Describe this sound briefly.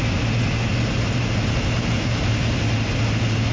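Hawker Hurricane's Rolls-Royce Merlin V12 engine running steadily in flight, heard from inside the open-framed cockpit as a deep drone under a loud rush of air over the canopy, with a thin steady high whine.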